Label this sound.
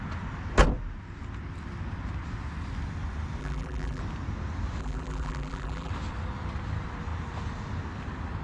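car door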